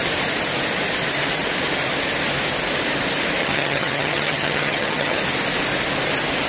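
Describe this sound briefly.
Heavy downpour: rain falling hard in a steady, loud hiss.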